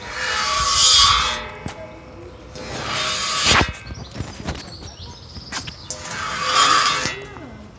Sound effects > Natural elements and explosions
250609 11h17 Albi Madeleine Bd Strasbourg - Fingernail handrailing
Subject : Recorded for Dare2025-09 Friction-Metal Date YMD : 2025 06 09 (Monday) 11h17 Location : Albi madeleine 81000 Tarn Occitanie France. Outdoors Hardware : Tascam FR-AV2, Soundman OKM1 One side held next to the railing. Weather : Clear sky 24°c ish, little to no wind. Processing : Trimmed in Audacity. Probably a 80hz 36db per octave HPF applied. (Check metadata) And used a single side of the capture to make it mono. Notes : That day, there was a triathlon going on. Also a few more people/noise around that I would like to record such a foley sound, but something is better than nothing?
2025, 81000, Albi, City, cringe, Dare2025-09, Dare2025-Friction, experimental, finger-nail, France, FR-AV2, friction, june, metal, monday, mono, Occitanie, OKM, OKM-1, OKM1, Outdoor, scratching, single-microphone-mono, Soundman, Tarn, Tascam, weird